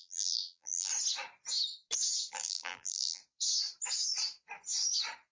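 Baby macaque screaming in a rapid series of short, high-pitched shrieks, about two to three a second, while an adult macaque holds and pulls at it.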